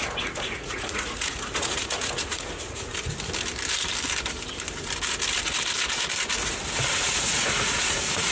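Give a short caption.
A hand covered in a plastic bag kneading seasoned minced pork in a bowl: steady rustling of the plastic with the squish of the meat.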